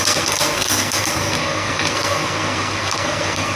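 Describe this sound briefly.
Clear plastic bag crinkling and crackling as a bagged chicken is pushed down into a pot of water.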